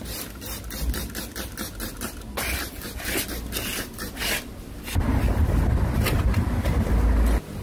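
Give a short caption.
Trigger spray bottle squirting onto rusty jackhammer parts in a metal tray, in runs of quick squirts, while steel parts are scraped, moved and set down on the tray.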